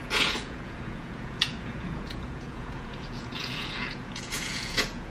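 Close-miked eating sounds from biting and chewing a large sauced shrimp: wet mouth smacks and squelches, with a sharp click about one and a half seconds in.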